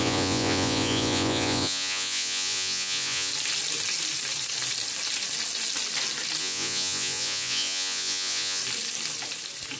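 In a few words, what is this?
frying fish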